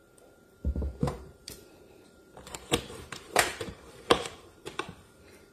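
A low thump, then a metal tablespoon tapping and clinking against a mixing bowl several times while egg whites are spooned in.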